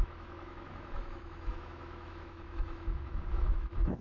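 An engine idling steadily, with uneven low thumps underneath. A sudden louder noise breaks in near the end.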